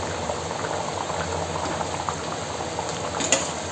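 Potato and taro-root curry bubbling at a rolling boil in a kadai, with small pops throughout and one short knock about three and a half seconds in.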